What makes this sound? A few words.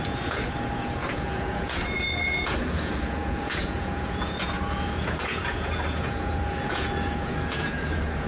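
rooster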